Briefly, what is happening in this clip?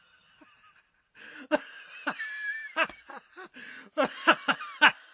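Laughter: quick runs of short pulsed 'ha' sounds, broken by a couple of brief pauses.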